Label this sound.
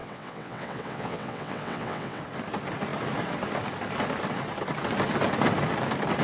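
rain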